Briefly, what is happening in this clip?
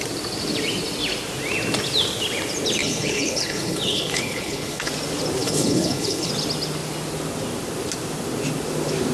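Songbirds singing in repeated short phrases of quick stepped notes and trills, over a steady low ambient background, with a couple of faint sharp ticks.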